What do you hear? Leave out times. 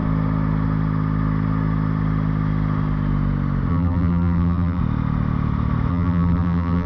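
Motorcycle engine running steadily under way.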